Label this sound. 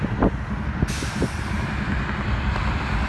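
train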